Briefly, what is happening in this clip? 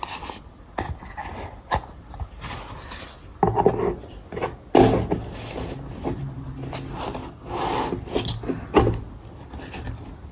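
Small objects being handled at close range: light rubbing and rustling with scattered clicks.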